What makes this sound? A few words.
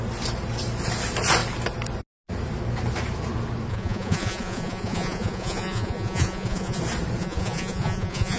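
room tone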